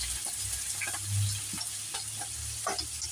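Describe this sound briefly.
Chopped onions and green chillies frying faintly in oil in a pan, a soft sizzle with scattered small pops and crackles.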